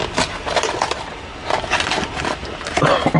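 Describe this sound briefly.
A cardboard card box being handled and opened by hand: irregular crinkling and clicks of the paperboard flap and tabs.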